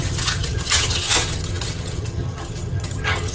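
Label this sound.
card pack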